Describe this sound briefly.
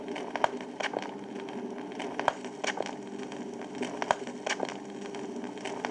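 Vinyl record crackle and hiss over a low steady hum.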